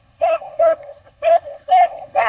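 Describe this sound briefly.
Beagle pack baying on a rabbit's scent trail: many short chop barks and a couple of long drawn-out bawls.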